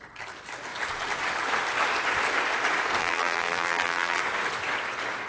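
Audience applauding: many people clapping together, swelling over the first second, holding steady, then starting to thin out near the end.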